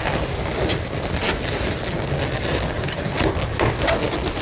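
Latex modelling balloons being handled, twisted and tied together, with faint rubbing, then two short, sharp sounds of rubber squeaking or snapping about a third of a second apart near the end.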